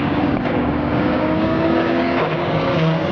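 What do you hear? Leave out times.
Ginetta GT race car's V6 engine running hard and steadily, its pitch slowly rising and falling as the revs change.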